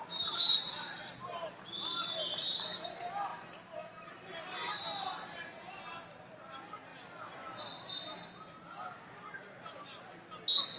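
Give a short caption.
Referee's whistle blowing over crowd chatter in a gym.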